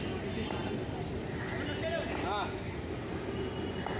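Outdoor ground ambience: a steady background rumble with distant voices. There is one short shout about two and a half seconds in and a faint tap earlier on.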